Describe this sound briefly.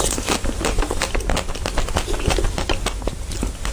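Close-miked eating: biting and chewing dessert, heard as a dense run of crisp little clicks and crackles.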